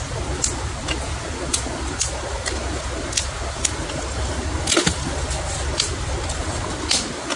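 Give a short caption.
Food cooking in a wok over a fire.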